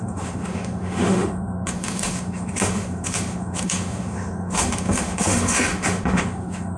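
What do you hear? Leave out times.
Chef's knife sawing through the crisp crackling skin of oven-roasted pork belly, in irregular clusters of sharp crunches and cracks.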